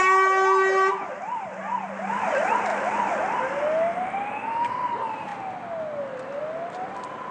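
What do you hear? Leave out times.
Fire engines' sirens on an emergency run, cycling through a slow rising-and-falling wail, a fast yelp and a two-note hi-lo tone.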